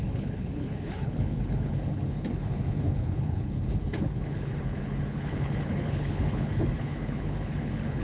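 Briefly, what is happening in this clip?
Engine and road noise of a moving road vehicle: a steady low drone, with a faint high whine that comes and goes and a few brief knocks.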